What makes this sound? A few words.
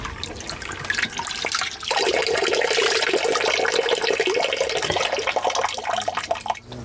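water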